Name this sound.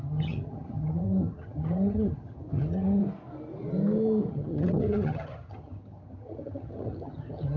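dove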